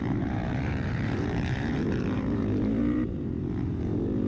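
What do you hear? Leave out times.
Motocross bike engine heard from on board while racing.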